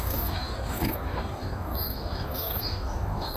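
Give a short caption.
Crickets chirping steadily.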